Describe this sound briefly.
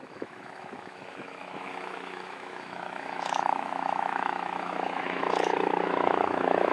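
Bell 407 helicopter approaching.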